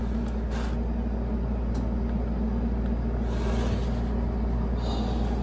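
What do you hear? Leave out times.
Steady low hum.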